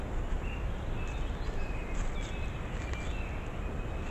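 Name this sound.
bird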